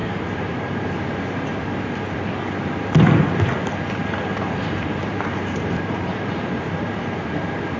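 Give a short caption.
Table tennis match in an indoor hall.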